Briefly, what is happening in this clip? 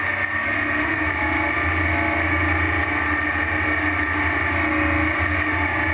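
Heavy tractor engine running steadily under load while towing a loaded pull-type dirt scraper, a continuous low drone with no breaks.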